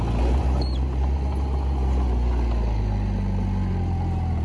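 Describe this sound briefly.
Komatsu bulldozer's diesel engine working under changing load.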